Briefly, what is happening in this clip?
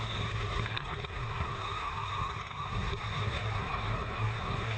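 Stock car engine running hard at lap speed, heard from inside the car: a loud, steady drone with small rises and dips through the turns, with wind and road noise over it.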